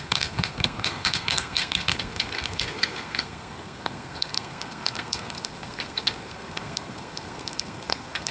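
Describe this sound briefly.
A degu gnawing and crunching a small treat held in the fingers: rapid dry clicking chews in three dense bouts, with lighter nibbling between.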